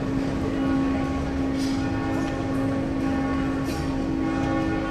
Dolac, cafe next to the market
recorded at the market with church bells, in the framework of the EBU sound workshop